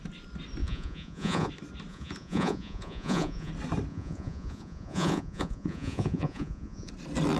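Pencil scratching short marking lines onto a wooden board along a steel carpenter's square, about six quick strokes one to two seconds apart.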